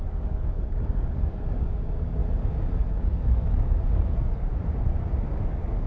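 Motorcycle engine running steadily while riding, with wind and road noise.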